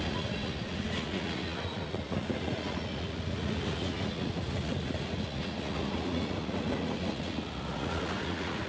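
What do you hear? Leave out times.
Freight train rail cars (tank cars and covered hoppers) rolling past close by: a steady rumble with a constant clatter of steel wheels on the rails.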